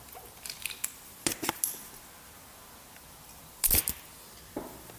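Handling noises as a bottle of acetone nail polish remover is opened and used to wet a cotton pad. A few light clicks come about one and a half seconds in, then one sharp, loud click just before four seconds that fades quickly.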